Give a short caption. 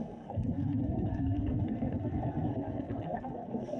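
Scuba divers breathing through regulators underwater: long stretches of bubbling exhaust broken by short hissing inhales, about five breaths at an even pace.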